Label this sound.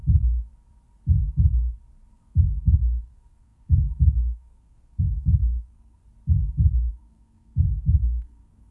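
heartbeat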